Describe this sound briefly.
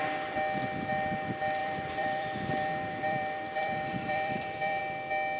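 Japanese railway level-crossing warning bell ringing over and over at an even pace, each ring a steady, clear tone that dies away. Under it, the low rumble of Kotoden retro electric car No. 23 running off over the yard tracks.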